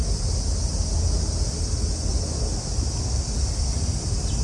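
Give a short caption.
Steady high-pitched insect chorus, unbroken throughout, over a low steady rumble, with a few faint ticks.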